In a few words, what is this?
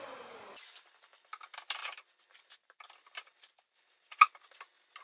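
router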